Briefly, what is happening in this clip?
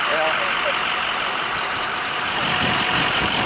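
Steady outdoor background noise, an even hiss with no distinct event standing out.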